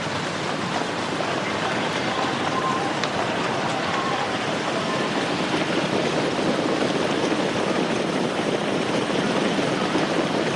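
Live racetrack ambience: a steady rushing noise from the field of trotters, their sulkies and the mobile starting-gate car moving along the dirt track. It grows a little louder toward the end as the field lines up behind the gate.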